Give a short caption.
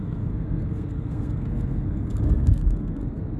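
Steady road rumble of a car driving at a constant town speed, heard from inside the cabin: tyre and engine noise, with a few faint ticks.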